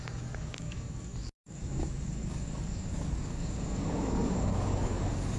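Insects chirring steadily at a high pitch, with a few faint handling clicks and a brief dropout of all sound a little under one and a half seconds in.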